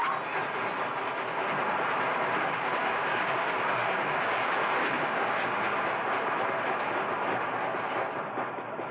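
Electric grain-grinding mill switched on and running: a loud, steady clattering mechanical noise that starts suddenly and fades away near the end.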